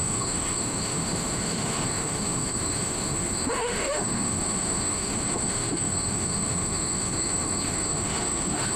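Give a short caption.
Insects singing in the woods.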